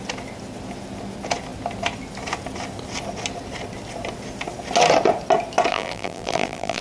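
Hands handling the plastic coolant overflow reservoir of a 2008 Yamaha R6 as it is fitted back into place, giving light scattered clicks and rustles. About four and a half seconds in comes a short run of louder plastic knocks and rattles.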